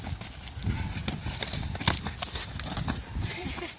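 Boxing gloves landing punches in a sparring bout, with a sharp smack right at the start the loudest, then a few lighter knocks and scuffling over a low rumble.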